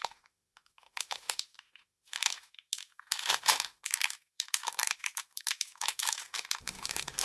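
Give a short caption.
Candy wrappers crinkling and tearing as they are handled and opened by hand, in irregular bursts of crackle.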